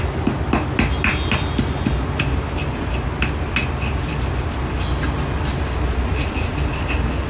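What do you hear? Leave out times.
Stone pestle (ulekan) knocking and grinding in a stone mortar (cobek), crushing chilies and palm sugar into rujak sauce.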